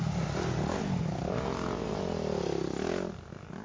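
Two dirt bike engines revving as the bikes ride past close by, their pitch falling as they go. The sound drops off after about three seconds and cuts out at the very end.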